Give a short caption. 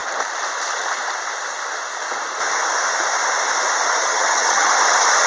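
River rapids rushing and splashing around a kayak running through them.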